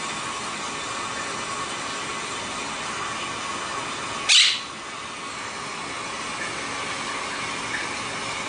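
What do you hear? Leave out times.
Blue monk parakeet (quaker parrot) giving several short, sharp squawks, each sweeping up in pitch, over a steady background hiss.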